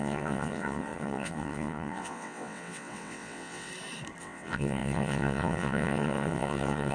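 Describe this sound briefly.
Scuba regulator breathing underwater.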